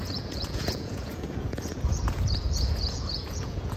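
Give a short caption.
Footsteps of a person walking on a paved path, with rustle from a hand-held phone.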